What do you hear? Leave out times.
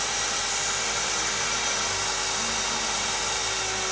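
Narrow-belt power file running with a steady high whine as the rusty, pitted steel blade of a Mosin-Nagant bayonet is ground against the belt to take out the pitting.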